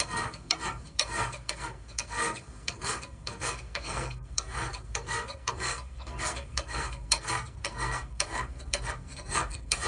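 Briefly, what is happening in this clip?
Hand scraper working along the bed way of a Holbrook lathe.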